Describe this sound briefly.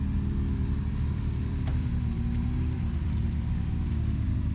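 Can-Am Maverick X3 side-by-side engine running at low revs with its pitch wavering.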